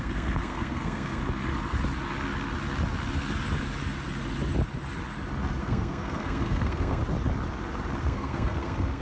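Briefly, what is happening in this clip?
A loud, steady mechanical drone, like an engine or rotor running, with a thin high whine over it.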